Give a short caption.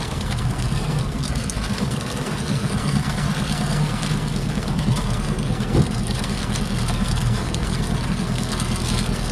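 Car engine running steadily while driving on a wet road, heard from inside the cabin.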